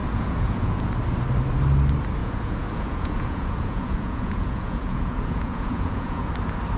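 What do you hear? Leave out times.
Road traffic on a city street.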